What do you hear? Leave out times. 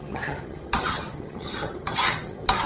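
A spoon scraping and stirring scrambled eggs in a frying pan.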